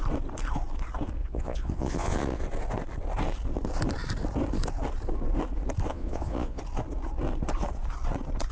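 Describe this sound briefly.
Close-miked biting and chewing of a frozen block of coloured foam ice: a rapid, irregular run of crisp crunches and crackles.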